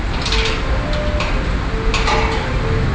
Beitou Hot Springs Museum - Erection stage